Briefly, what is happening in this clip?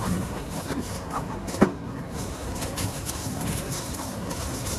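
Dry bamboo stalks and leaves rustling and crackling as they are pulled and cut by hand.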